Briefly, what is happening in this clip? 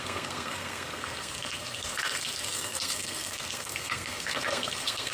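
Batter-coated paneer pieces deep-frying in hot oil in a kadai.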